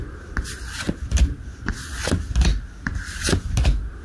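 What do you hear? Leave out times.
Pokémon trading cards from a freshly opened booster pack being flipped through by hand, each card slid off the front of the stack and tucked behind with a light snap or swish.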